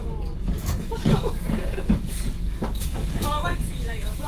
Sandown, Isle of Wight, UK - Bus noises
Number 3 bus to Ryde rattling along bumpy roads, conversations, some engine noise
29 November 2013